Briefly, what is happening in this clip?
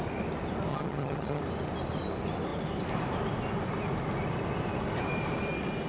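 Diesel engines of truck-mounted mobile cranes running steadily while the cranes hold a tram on their hooks.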